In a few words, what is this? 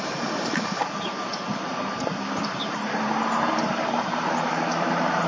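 zoom motor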